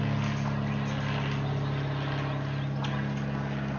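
A motor running steadily at constant speed, an even low hum that does not change in pitch.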